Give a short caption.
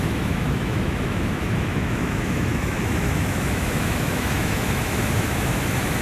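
Loud, steady rush of high floodwater pouring through a dam spillway and churning below it, the river swollen after heavy rain.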